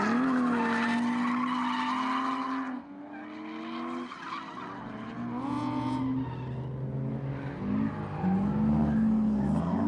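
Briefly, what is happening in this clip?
Drift cars sliding past on a track, engines revving up and down through the slides, with repeated bursts of tyre squeal.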